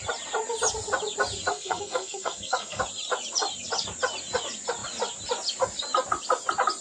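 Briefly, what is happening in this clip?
A brood of chicks peeping rapidly and continuously, with a mother hen clucking among them.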